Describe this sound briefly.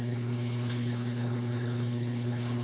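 Steady electrical mains hum.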